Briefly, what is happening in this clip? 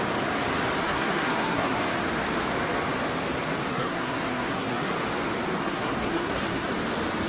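Conveyor car wash tunnel at work: water spraying and cloth wash brushes turning against a car, a steady rushing wash noise with a faint machine hum.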